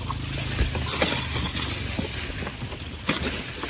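A few scattered knocks and scrapes of an iron crowbar and stones against a large boulder as it is pried loose from the dirt, over a low steady rumble that fades after about two seconds.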